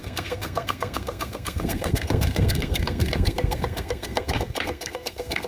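Peeled cassava being pushed back and forth over a handheld stainless-steel slicer, making fast, even scraping strokes, several a second. The strokes get heavier about one and a half seconds in.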